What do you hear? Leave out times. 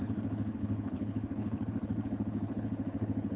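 Yamaha TW200 trail motorcycle's single-cylinder four-stroke engine running steadily at low revs, with an even fast pulsing beat.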